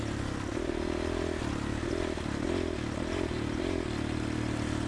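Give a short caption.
GPX Moto FSE 250 dirt bike's 250cc engine running under changing throttle while being ridden, with a few sharp clatters from the bike over rough ground.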